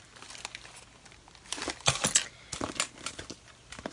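Clear vinyl handbag with gold metal clasps being handled: scattered rustling and small clicks, with one sharp metallic click near the end.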